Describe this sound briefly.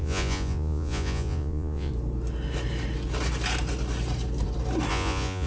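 Aluminium foil crinkling and a spoon scraping soft roasted acorn squash flesh from its skin, in short irregular scratchy strokes, over a steady low hum.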